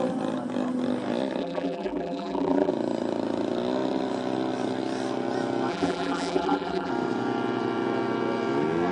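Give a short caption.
Radio-controlled aerobatic model airplane's motor and propeller running, the pitch rising and falling again and again as the throttle is worked through 3D manoeuvres.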